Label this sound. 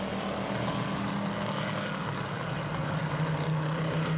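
race car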